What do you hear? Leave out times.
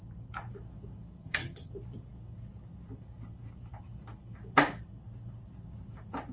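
Hand Phillips screwdriver backing out the screws that hold the control panel on a Pentair IntelliFlo variable-speed pool pump: scattered sharp clicks and ticks from the driver tip and the screws, a few of them louder, over a steady low hum.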